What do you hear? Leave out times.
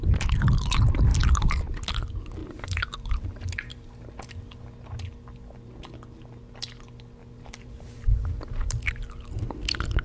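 Gum chewed right at the microphone: a steady run of wet, irregular smacking and clicking mouth sounds.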